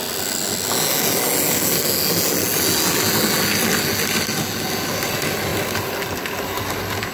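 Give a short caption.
N-scale model electric locomotive running on the layout track, its small motor and wheels making a thin whirring hiss.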